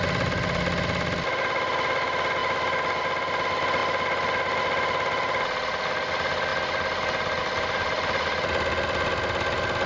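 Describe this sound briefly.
Barudan multi-needle embroidery machine stitching.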